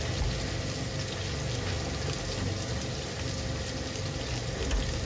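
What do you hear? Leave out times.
Bean sprouts sizzling in oil in a nonstick frying pan as they are stir-fried and turned with tongs. A handful of sharp clicks come from the tongs striking the pan.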